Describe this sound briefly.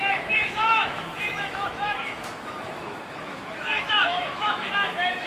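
Several voices calling and chattering at once around a football pitch, with no clear words: players and spectators talking during a pause in play.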